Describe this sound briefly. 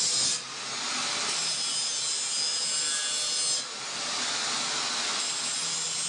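Electric angle grinder grinding a metal block in a vise: a steady, loud hiss of the disc on metal over the motor's constant whine.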